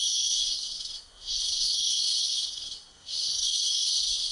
Soundscapes > Nature
Cicadas chirping in the jungle
Cicadas are chirping in the jungle by the Rio Arenal in Costa Rica. Recorded with an Olympus LS-14.
chirp, cicadas, crickets, field-recording, insects, jungle